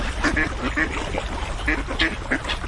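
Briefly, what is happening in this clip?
Many ducks quacking, their short calls coming thick and fast and overlapping one another without a pause.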